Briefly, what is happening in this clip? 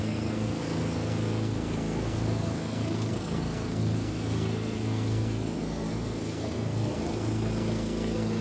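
Outrigger motorboat's engine running steadily at cruising speed, a constant low hum, with wind and water rushing past the hull.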